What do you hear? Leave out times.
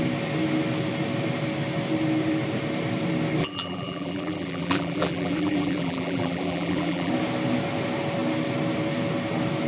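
Steady running drone in the driver's cab of an NMBS AM62 'klassieker' electric multiple unit moving along the line, a constant hum with steady tones over the rumble of wheels on rail.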